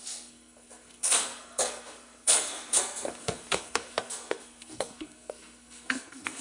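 Toys being handled at a wooden play kitchen: a few rustling scrapes, then a quick run of small clicks, knocks and clatters of toy pieces and a small metal pot, over a low steady hum.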